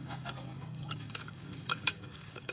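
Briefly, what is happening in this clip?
Scattered sharp metallic clicks and clinks of small motorcycle engine parts being handled and fitted by hand.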